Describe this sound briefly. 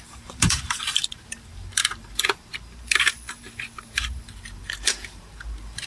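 Irregular sharp plastic clicks and rattles of a wiring harness connector and wires being handled and fitted to a BMW E46's light switch unit.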